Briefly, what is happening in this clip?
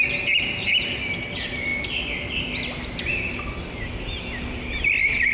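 Small birds chirping and twittering in trees, many short calls overlapping.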